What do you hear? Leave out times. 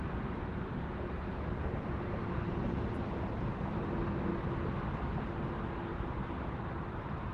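Airbus A350-900 jetliner's Rolls-Royce Trent XWB engines at takeoff thrust during the takeoff roll and lift-off.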